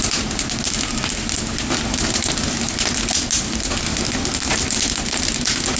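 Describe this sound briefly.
Wood fire crackling in the firebox of a brick sugarcane-juice furnace (hornilla), stoked hot: many irregular sharp cracks and pops over a steady background rush.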